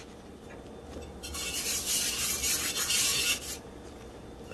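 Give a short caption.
A hand rubbing and turning a ball of bread dough in an oiled enamel bowl.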